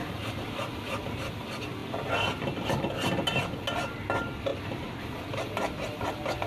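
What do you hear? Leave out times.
Spice paste sizzling in oil in a black iron kadai, with a metal spatula stirring and scraping against the pan.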